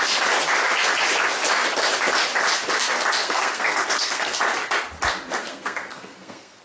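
Audience applauding, many hands clapping together, fading out over the last two seconds.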